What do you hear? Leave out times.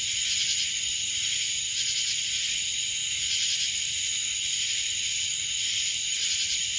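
Steady chorus of insects, a dense high-pitched buzzing drone with a faint pulse to it.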